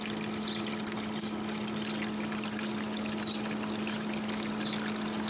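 Water trickling steadily over a low, even hum: the cooling water circulating through the distillation condenser and running back into a plastic barrel reservoir.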